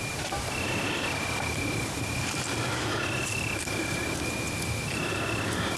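Crickets trilling at night in high, steady phrases of about half a second that repeat throughout, with a few sharp clicks.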